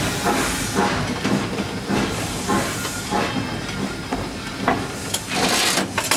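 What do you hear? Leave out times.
Tweetsie Railroad No. 190, a 2-8-2 steam locomotive, heard from inside its cab while running: rhythmic exhaust chuffs over a constant steam hiss and mechanical clatter.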